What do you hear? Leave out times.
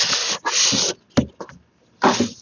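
Rustling and crinkling as a sealed trading-card box is worked open by hand, with small clicks and taps between.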